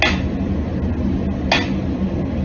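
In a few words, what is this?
metronome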